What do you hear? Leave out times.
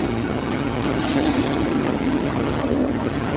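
Boat's engine running steadily under way.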